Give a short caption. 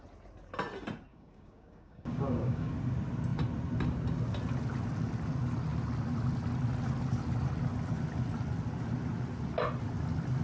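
A pot of chicken curry simmering on a gas hob.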